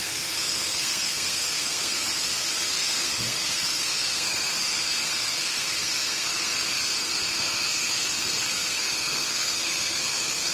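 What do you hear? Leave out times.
Machine-mounted cutting torch hissing steadily as it cuts through steel plate.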